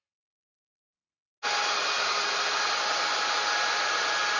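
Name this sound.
router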